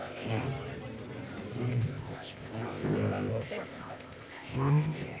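Indistinct talking of several people in a room, with no clear words, in swells that grow louder a few times.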